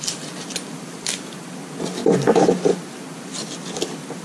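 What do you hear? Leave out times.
Kitchen knife cutting through the joints of a raw seal flipper on paper over a countertop.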